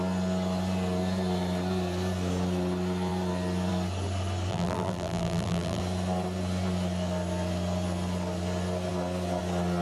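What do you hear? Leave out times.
Angle grinder motor running steadily, spinning a sanding drum in a homemade spindle-sanding table while a wooden block's edge is pressed against the drum and sanded. A steady motor hum with sanding noise over it.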